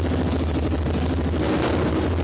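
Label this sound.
motorcycle engine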